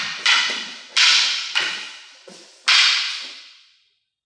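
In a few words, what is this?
wooden sword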